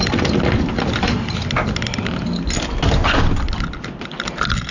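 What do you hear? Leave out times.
Close camera handling noise: irregular knocks, clicks and rustles as the camera is carried along, with keys jangling.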